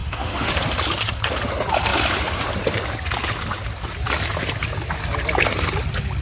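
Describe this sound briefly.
Pond water splashing and sloshing in irregular bursts as a fishing net is drawn through the shallows with fish caught in it, over a steady low rumble.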